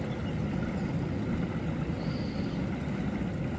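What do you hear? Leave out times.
Steady low roar of ocean surf breaking on the beach.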